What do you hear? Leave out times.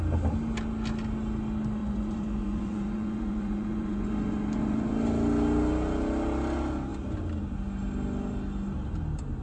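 Car V8 engine and exhaust running under way.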